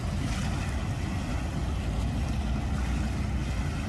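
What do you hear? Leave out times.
Boat-ramp ambience: a steady low rumble with wind on the microphone and lake water washing around the ramp.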